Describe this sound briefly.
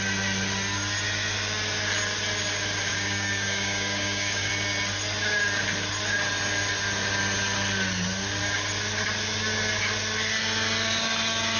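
Rotary tool on a flexible shaft running steadily with a high whine, spinning a small wire brush against a steel scissor blade to scrub off rust. Its pitch steps and dips several times.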